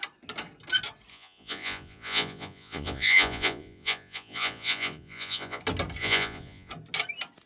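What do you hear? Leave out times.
A ratcheting car bumper jack being pumped with its steel handle, the pawl clicking in irregular strokes.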